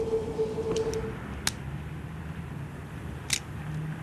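Low rumble of city street traffic with a steady mid-pitched hum that cuts off about a second in, and a few sharp clicks scattered through.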